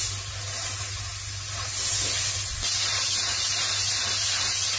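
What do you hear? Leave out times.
Airbrush hissing as compressed air sprays paint onto fabric.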